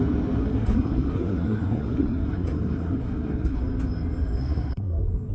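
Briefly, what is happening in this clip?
Rhaetian Railway narrow-gauge electric train running, heard from on board.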